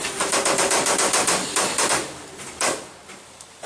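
A quick run of sharp mechanical clicks, about eight a second for around a second, then a few scattered clicks, one loud one near three seconds in, before it goes quiet.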